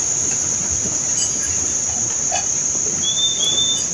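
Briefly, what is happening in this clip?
Steady high-pitched insect trill.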